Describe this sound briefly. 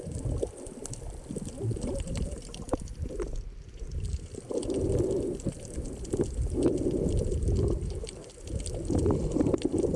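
Underwater sound picked up through a submerged camera: muffled rushing and gurgling of water and bubbles as a snorkeler swims, rising and falling in surges.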